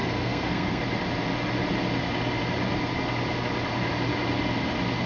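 Vertical milling machine's spindle motor running steadily while an edge finder is used to locate the edge of the work: a constant hum with a faint steady high whine.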